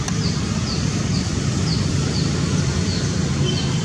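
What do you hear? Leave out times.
Outdoor ambience.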